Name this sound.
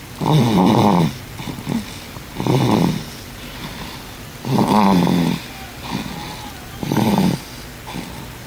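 baby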